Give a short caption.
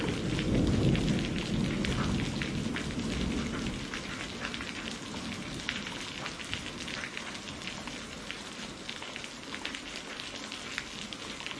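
Steady rain falling.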